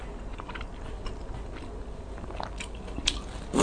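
Close-miked mouth sounds of chewing spicy fire noodles: small wet clicks and smacks, then near the end a short loud slurp as a mouthful of noodles is drawn in.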